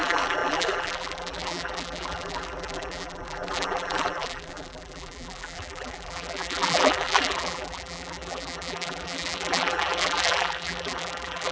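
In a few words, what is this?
waves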